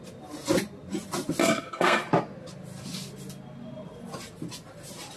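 Cardboard box being opened by hand: a few sharp knocks and thumps of the flaps and packing, the loudest about one and a half seconds in, then a short rustling scrape near the end.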